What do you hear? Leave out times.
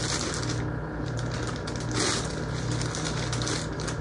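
Thin plastic shopping bag crinkling and rustling in irregular bursts as hands hold it open and raw chicken pieces are put in onto the flour.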